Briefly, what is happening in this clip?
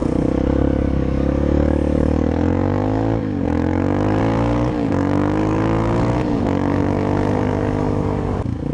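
Honda CRF dirt bike's single-cylinder four-stroke engine under way, revving up and falling back repeatedly as the rider works the throttle and shifts gears.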